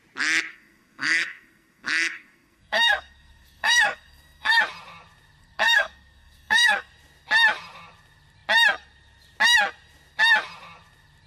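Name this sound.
squeaky toy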